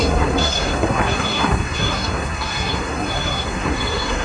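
Truck reversing alarm beeping in a steady rhythm, a little under twice a second, as a large cargo truck backs up, over the low rumble of its engine.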